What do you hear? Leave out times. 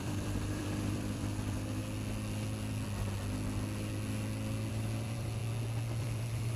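ATV (quad bike) engine running while being ridden, heard from on board. Its pitch climbs repeatedly as the throttle opens.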